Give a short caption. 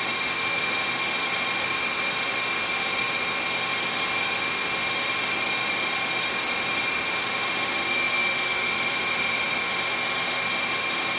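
Piper Cherokee 140's four-cylinder Lycoming engine at reduced power on final approach, heard from the cockpit as a steady drone with several high steady whines.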